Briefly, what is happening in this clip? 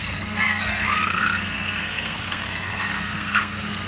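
JD360 scale RC hydraulic excavator running and digging: a steady mechanical hum made of several held tones.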